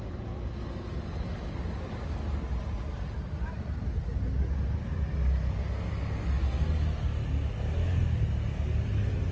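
Motorcycle and scooter engines running as the bikes ride through floodwater, with water splashing around them. The sound grows louder from about halfway through as a motorcycle passes close.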